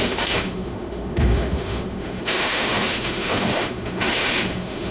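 Off-camera kitchen handling noises: a dull thump a little over a second in, then a few seconds of rustling and clatter.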